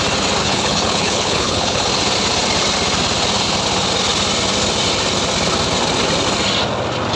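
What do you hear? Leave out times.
Homemade engine-driven circular sawmill ripping a log lengthwise into a plank, the blade running steadily through the wood over the engine noise.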